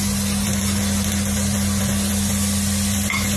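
Sliced mushrooms and spiralized courgette sizzling in a non-stick frying pan over a steady low hum, with two sharp clicks of a spatula against the pan near the end as stirring begins.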